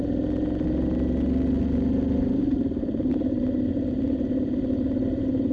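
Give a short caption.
Moto Guzzi V7 motorcycle engine running on the move.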